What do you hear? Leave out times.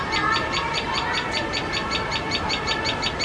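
Common tailorbird calling in repeated bouts of sharp chirps, behind a fast, even, high-pitched pulsing.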